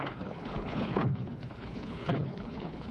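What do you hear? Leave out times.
Gunfight.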